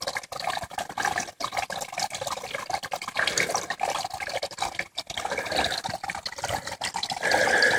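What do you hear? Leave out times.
Small mossy-rock waterfall: a thin trickle of water dripping and splashing into a shallow pool, a steady patter of many small drops.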